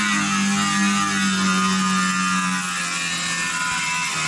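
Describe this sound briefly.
Angle grinder cutting into the steel top of a safe.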